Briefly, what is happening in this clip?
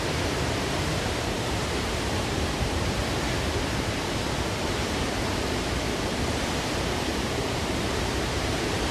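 Wide multi-tiered waterfall in heavy flow, water pouring over a rock ledge with a steady rush.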